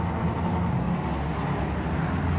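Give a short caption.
The engines of several compact demolition derby cars running at once, a loud, steady, dense low rumble.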